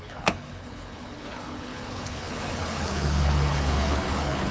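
A sharp click about half a second in, then a low motor-vehicle engine rumble that swells from about two and a half seconds in and stays loud.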